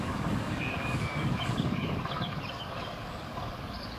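DB Class V 65 diesel locomotive running at low speed with a train, its diesel engine giving a steady low rumble that eases slightly in the second half.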